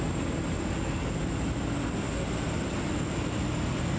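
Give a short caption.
Diesel truck and bus engines running under load on a steep uphill climb, with motorcycles in the traffic, making a steady rumble.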